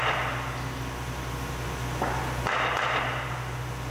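Steady low hum of a large indoor hall, with two short hissy bursts of noise, one at the start and one a little past the middle.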